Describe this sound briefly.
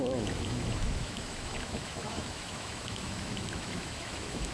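Thunder rumbling on and off in long low rolls.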